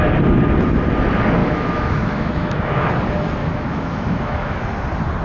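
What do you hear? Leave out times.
Boeing 777-200LR's twin jet engines climbing out after takeoff.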